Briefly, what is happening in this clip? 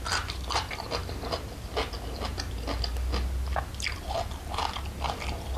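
A person chewing crunchy food close to the microphone: many irregular, sharp crunches and bites.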